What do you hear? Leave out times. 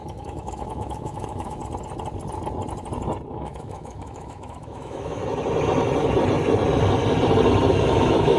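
A blowlamp burns with a steady rushing roar, playing its flame into the hot-bulb of a Lanz Bulldog's single-cylinder engine to preheat it before starting.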